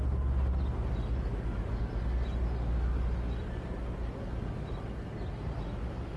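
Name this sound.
pool water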